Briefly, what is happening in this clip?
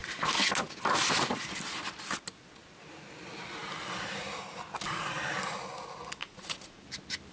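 Handling noises from miniature crafting: light taps and clicks as a thin painted wooden lattice panel and paper are handled.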